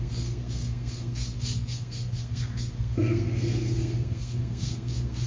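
Blackbird stainless-steel open-comb safety razor scraping over a lathered scalp in quick, short, faint scratchy strokes, about three or four a second, with a short break near the middle.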